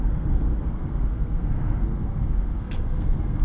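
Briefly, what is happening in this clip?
Steady low rumble of a car driving along a street, heard from inside the cabin: engine and tyre noise, with a few faint ticks.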